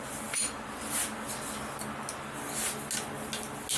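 A few short, light knocks of a rolling pin against a stone rolling board, the loudest about three and a half seconds in, as a ball of stiff dough starts being rolled out.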